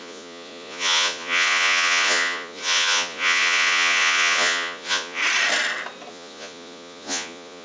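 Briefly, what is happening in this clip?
A rotary telephone dial is wound round and whirs back several times as a number is dialled, with sharp clicks from the switch and handset before and after.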